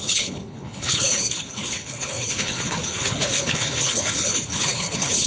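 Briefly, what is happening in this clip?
Chain of a pair of nunchucks clinking and rattling over and over as they are spun and swung.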